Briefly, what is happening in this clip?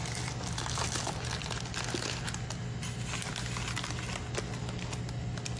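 Plastic fish-shipping bag crinkling and rustling in the hands as the outer bag of a double-bagged fish bag is worked and its top twisted closed, with many small crackles. A steady low hum runs underneath.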